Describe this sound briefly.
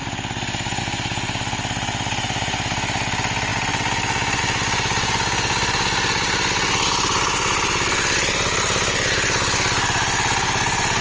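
Kamco KMB200 power tiller's single-cylinder diesel engine running steadily as the tiller works through deep paddy-field mud.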